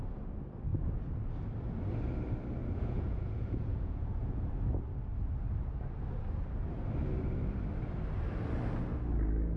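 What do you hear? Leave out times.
Car driving along a city street: steady engine and tyre-on-road noise.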